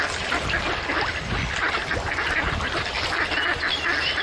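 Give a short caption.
A flock of white domestic ducks quacking continuously, many calls overlapping.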